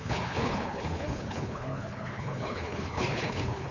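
Electric bumper cars running around a dodgem arena: a steady rumble and hum with a few knocks a little after three seconds in, and riders' voices underneath.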